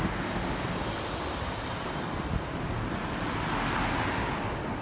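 City street traffic noise with a steady low rumble; one vehicle grows louder and fades about three and a half seconds in.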